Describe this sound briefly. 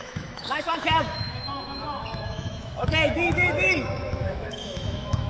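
Basketball game on a hardwood court: the ball bouncing and players' feet thudding.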